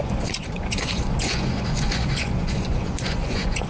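Chewing and crunching of salad, with several sharp clicks and scrapes of a fork against a plastic food container, over a steady low hum.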